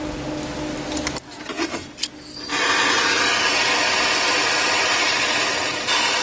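A couple of sharp clicks, then a handheld gas torch hissing steadily from about two and a half seconds in, getting louder and brighter about three seconds later as its flame heats a fine silver chain link.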